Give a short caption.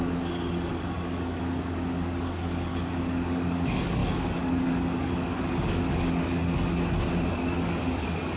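Odakyu Romancecar train standing at the platform with its onboard equipment running in a steady low hum.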